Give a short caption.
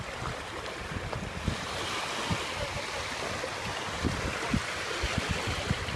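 Small sea waves washing onto the shore, with gusts of wind buffeting the microphone.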